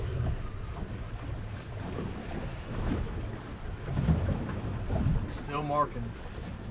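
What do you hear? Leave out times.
Wind on the microphone and waves washing against the hull of an offshore fishing boat, with a steady low rumble beneath.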